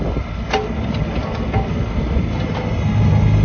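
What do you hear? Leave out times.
Kubota KX36-2 mini excavator's diesel engine running as the machine swings its boom and works its hydraulics.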